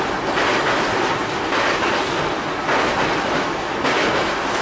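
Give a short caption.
Interior running sound of a JR East E233 series electric train's motor car.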